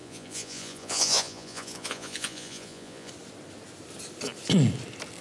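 A pause in a man's talk heard through his microphone: faint room tone, a short breathy rustle about a second in, and near the end a brief vocal sound from him that falls steeply in pitch.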